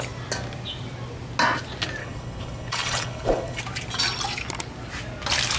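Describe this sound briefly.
Water splashing and sloshing in an aluminium basin as lettuce, cucumbers, chillies and limes are washed by hand.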